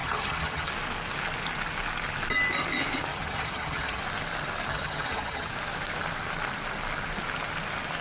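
Garlic tomato sauce sizzling and bubbling in a frying pan, a steady fine hiss. About two and a half seconds in comes a sharp ringing metal clink, followed at once by a second, softer one.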